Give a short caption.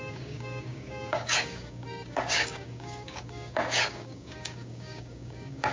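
Chef's knife cutting mackerel fillets into chunks on a plastic cutting board.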